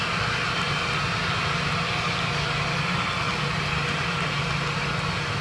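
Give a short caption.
HO-scale model freight train running: covered hopper cars rolling steadily along the track, with the simulated diesel engine sound of three Canadian National SD38-2 locomotives' Tsunami sound decoders running underneath.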